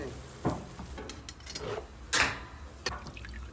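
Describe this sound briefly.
Irregular metal clanks and knocks of cooking pans and a ladle against a large aluminium pot, with liquid sloshing and being ladled.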